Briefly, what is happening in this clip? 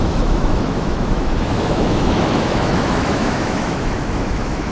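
Sea surf breaking and washing up a sandy beach, the rush of the waves swelling and easing, with strong wind buffeting the microphone as a low rumble.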